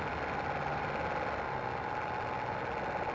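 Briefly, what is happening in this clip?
The model aeroplane's O.S. FT-120 Gemini II twin-cylinder four-stroke glow engine, heard from on board, running steadily at flying power.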